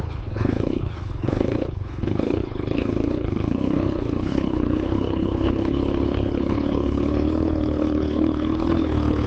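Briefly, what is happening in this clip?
Honda CRF230F dirt bike's air-cooled single-cylinder four-stroke engine under way on a trail.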